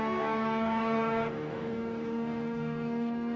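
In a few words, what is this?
airplane engine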